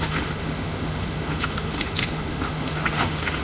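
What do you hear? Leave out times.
Chewing of chili cheese fries, heard as faint, irregular wet mouth clicks and smacks.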